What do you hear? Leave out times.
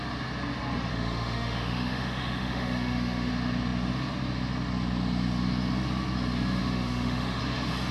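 Caterpillar 320D hydraulic excavator's six-cylinder diesel running steadily under working load.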